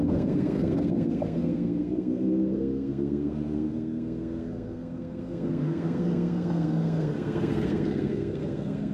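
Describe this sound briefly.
Kawasaki Ninja ZX-6R's inline-four engine accelerating hard, its pitch rising again and again as it revs up through the gears. The level jumps suddenly a few times.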